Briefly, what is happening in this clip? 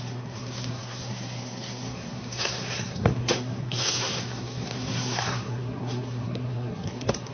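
Dry rice and beans being poured and shaken between plastic cups: a rustling, hissing patter of grains in repeated bursts of varying length, over a steady low hum.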